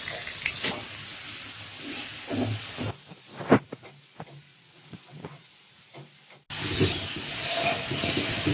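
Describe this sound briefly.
Sliced banana pieces sizzling as they fry in a non-stick pan, with a wooden spatula scraping and tapping against the pan as they are stirred.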